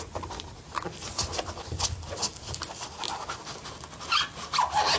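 Gloved hands working the wire spring locking ring off a front-load washer's rubber door seal: irregular rubbing and scraping with light clicks, a little louder near the end.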